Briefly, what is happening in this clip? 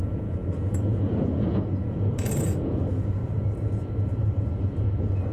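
Cabin noise inside an E5 series Shinkansen as it pulls out and gets under way.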